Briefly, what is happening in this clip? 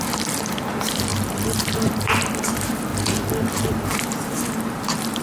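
Chopsticks tossing sauced noodles in a white ceramic bowl: soft wet squishing.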